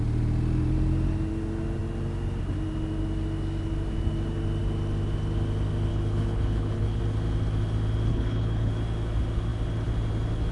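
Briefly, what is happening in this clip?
Engine of a BMW RT touring motorcycle's boxer twin running along at road speed, with road and wind noise.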